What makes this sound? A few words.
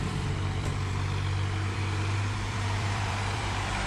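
tractor engine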